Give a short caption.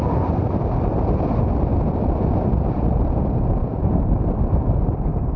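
Turbocharged Mazda MX-5 driving at speed, heard through a camera mounted low on its flank, with heavy wind noise on the microphone.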